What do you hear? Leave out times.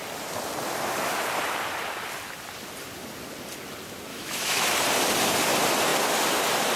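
Ocean surf washing ashore.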